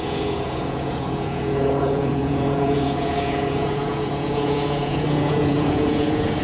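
Piasecki X-49A SpeedHawk compound helicopter in flight: a steady drone of engine and rotor with several held tones that drift slightly in pitch, growing a little louder.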